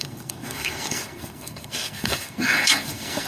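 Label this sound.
ratchet wrench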